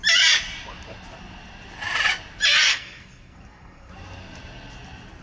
ZOO, Chorzów, Poland - (820 BI) Parrots
Binaural recording of parrots in Chorzów ZOO.
Recorded with DPA 4560 on Sound Devices MixPre6 II.
Górnośląsko-Zagłębiowska Metropolia, województwo śląskie, Polska, 26 June, 14:48